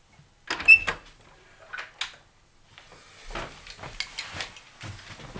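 Interior door's metal lever handle and latch clicking about half a second in, with a brief metallic ring, and the door being opened. Footsteps follow from about halfway through.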